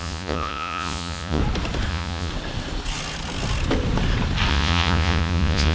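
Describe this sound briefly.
Wind rumbling over the microphone of a camera on a moving cyclocross bike, with scattered knocks and rattles as the bike runs over rough ground.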